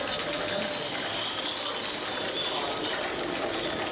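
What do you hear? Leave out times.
Gauge 3 live steam model train passing close by: a steady, rapid metallic clatter of its wheels and running gear on the track.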